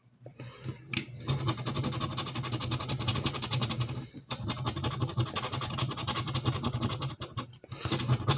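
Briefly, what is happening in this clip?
Lottery scratch-off ticket being scratched with a small metal tool, the edge scraping the latex coating off the card in quick continuous strokes. Short pauses break the scratching.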